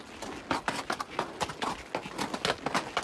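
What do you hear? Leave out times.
Hooves clip-clopping on bare rock as a ridden animal walks a rocky trail.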